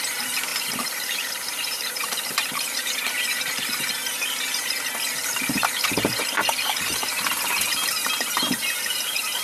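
Vacuum cleaner running with a steady hiss of sucked air as its floor nozzle is worked over a hard floor. Sharp knocks of the hose and wand come about two and a half seconds in and, louder, about six and a half seconds in.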